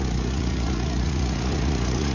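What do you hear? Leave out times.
DJI Agras T10 spray drone's rotors humming steadily as it hovers overhead.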